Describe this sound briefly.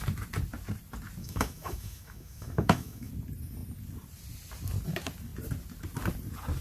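Toy poodle wearing socks on all four paws stepping and shuffling on a wooden floor: irregular soft taps and scuffs, a few sharper clicks among them.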